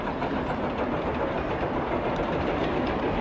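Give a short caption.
Steam locomotive working hard with a train, its exhaust beating rapidly, growing steadily louder as it approaches.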